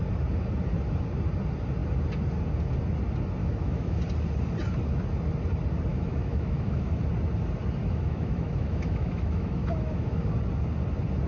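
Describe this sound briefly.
Steady low drone of an Airbus A319's engines and airflow heard inside the passenger cabin, with a few faint clicks.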